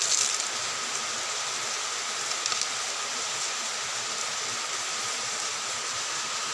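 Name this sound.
pouring granules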